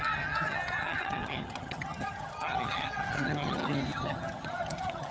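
Several voices shouting and calling out across a football pitch, overlapping one another, with a closer low voice about halfway through. A few sharp knocks of the ball being kicked, one near the end.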